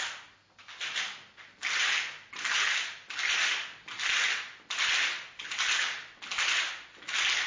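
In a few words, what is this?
wooden slats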